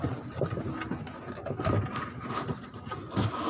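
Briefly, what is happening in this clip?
Cardboard being handled: light knocks, rustling and scraping as a cardboard mock optical drive is pushed into place inside a cardboard box.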